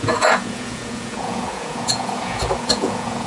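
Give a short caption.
Light metal clicks and taps from a Zero Tolerance 0560 folding knife's parts (pivot hardware, blade and frame) being handled and fitted together during reassembly. The clicks come scattered and irregular.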